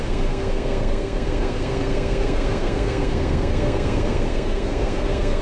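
Combine harvester running steadily while harvesting corn: constant machinery noise with a steady, unchanging hum.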